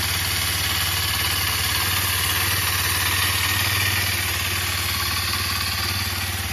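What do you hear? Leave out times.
Kawasaki KLX230SM's 233 cc air-cooled single-cylinder engine idling steadily.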